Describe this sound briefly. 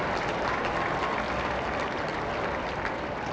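A large crowd applauding.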